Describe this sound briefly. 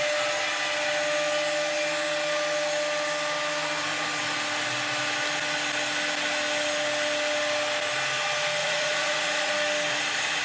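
CNC wood lathe's motor-driven cutting spindle grooving a spiral twist into a long turned wooden column. It makes a steady machine whine over the noise of the cut.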